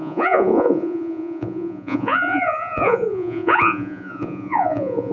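A small dog howling in long drawn-out howls whose pitch glides up and down, with a second howl overlapping at times. A steady low hum comes in about a third of the way through.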